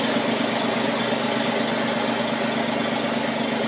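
BMW engine running steadily on an automated test stand.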